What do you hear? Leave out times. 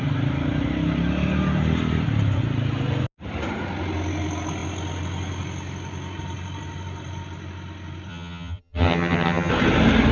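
Trucks, a pickup and motorcycles driving past close by on an uphill road, engines running under load, with tyre noise.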